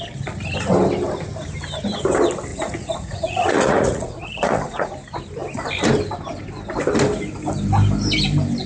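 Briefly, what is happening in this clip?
Farmyard chickens and ducks calling as they feed: clucking and many short high peeps.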